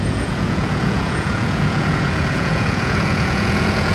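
Mitsubishi Colt Diesel truck's diesel engine running as the loaded truck drives slowly up close, its low rumble growing louder near the end.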